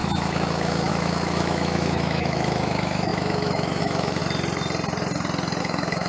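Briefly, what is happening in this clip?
Off-road vehicle's engine running steadily at low speed, heard from on board.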